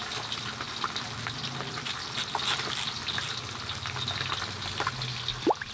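Raw new potatoes being cut on a boti blade, the crisp flesh cracking and splitting with a run of short crunches and crackles. About five and a half seconds in, cut pieces drop into a bowl of water with a plop.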